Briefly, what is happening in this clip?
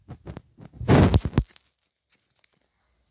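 Short bursts of rustling and scraping close to the microphone.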